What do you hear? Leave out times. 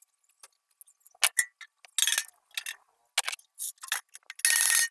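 Metal clinks and scrapes from a small steel-drum barbecue grill being handled, its lid and inner rods knocking and sliding.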